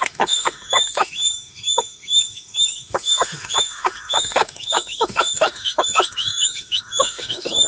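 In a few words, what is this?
chicks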